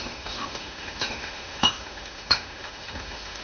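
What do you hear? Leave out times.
Pork ribs frying in a stainless steel saucepan, a steady sizzle.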